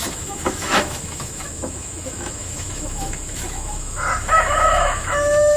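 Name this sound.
rooster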